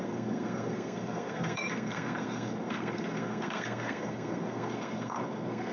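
Hands scooping milk-soaked cereal on a paper plate on a wooden table: faint scattered taps and clicks, with one sharper clink about two seconds in.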